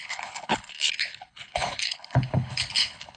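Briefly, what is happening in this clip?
Packing wrap being torn and crumpled open from around a piece of jewelry.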